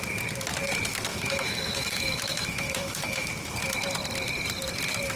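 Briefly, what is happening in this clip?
Campfire crackling with frequent sharp pops, over a steady backdrop of rhythmic night-forest chirps.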